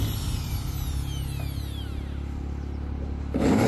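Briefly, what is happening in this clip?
An electric power tool runs in short bursts.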